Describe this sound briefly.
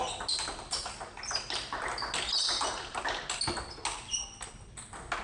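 Table tennis rallies: the celluloid ball clicking off the bats and the table in quick runs of hits.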